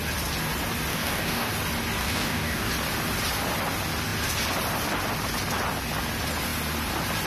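Speedboat running at speed, heard from inside the helm cabin: a steady engine drone under a loud, even rushing of water and wind.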